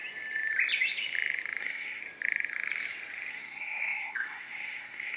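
A chorus of pulsed, trilling animal calls, mostly frog-like croaks, with a few thin whistled notes.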